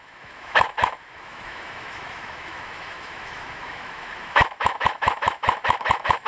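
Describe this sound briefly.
Airsoft rifle firing quick strings of shots.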